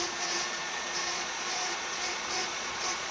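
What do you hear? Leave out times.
Small handheld rotary power tool spinning up to speed and working an ash walking-stick shank.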